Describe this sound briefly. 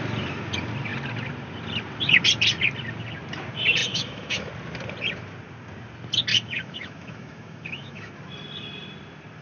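Caged budgerigars and finches chirping and chattering, with many short high chirps and a pigeon's low, repeated cooing underneath.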